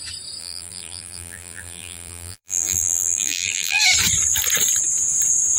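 Steady high-pitched insect shrilling, faint at first with a few short chirps, then louder after a cut about two seconds in. A brief flurry of short animal calls comes about a second after the cut.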